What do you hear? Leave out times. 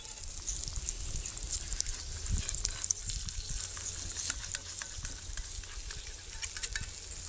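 Eggs frying and sizzling in a cast-iron skillet, with a metal spatula scraping and clicking against the pan as they are turned over.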